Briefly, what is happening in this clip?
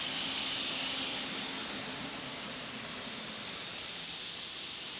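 High-pressure water jet from a KEG torpedo sewer-cleaning nozzle, running at about 2,000 PSI, spraying through a steel test pipe with a loud steady hiss. Underneath is a low steady hum from the combination sewer cleaner's water pump.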